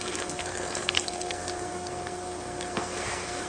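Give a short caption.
A fork twirling sauce-coated fettuccine in a hollowed pumpkin bowl: faint wet squishes and light clicks.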